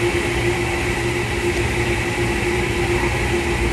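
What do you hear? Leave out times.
A steady mechanical hum with a faint, even high whine, unchanging throughout.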